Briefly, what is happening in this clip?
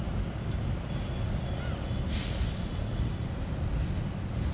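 Diesel locomotive running as it moves slowly along the platform to couple onto the passenger carriages: a steady low rumble, partly wind on the microphone.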